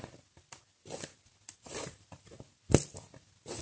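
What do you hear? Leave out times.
Cross-stitching.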